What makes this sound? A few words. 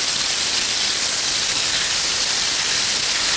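frying meat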